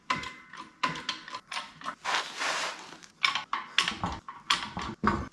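Hand-pumped hydraulic shop press being worked to press a bushing into an idler arm: irregular metal clicks and knocks, with a brief hiss about two and a half seconds in.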